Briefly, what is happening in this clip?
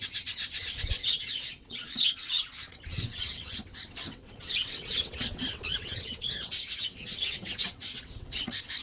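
A flock of budgerigars chattering and warbling without a break, with wings flapping as birds fly about.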